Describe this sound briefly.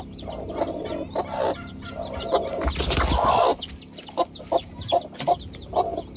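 Broody hens clucking in short runs.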